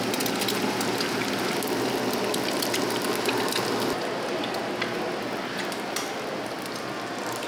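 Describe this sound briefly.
An egg frying in hot oil in a small pan: a steady sizzle full of crackles.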